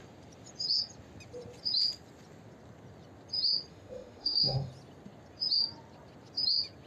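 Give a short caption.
Purple sunbird calling.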